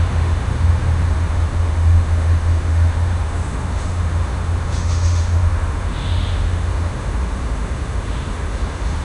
Dresdener Str. / Sebastianstr. - Luisengärten
overgrown garden between houses, seems that there are still remains of the former Berlin Wall, which used to run along this place